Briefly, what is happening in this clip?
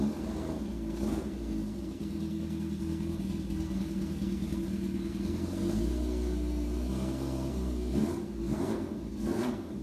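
Vintage motorcycle engine running cold on the choke, its speed shifting several times.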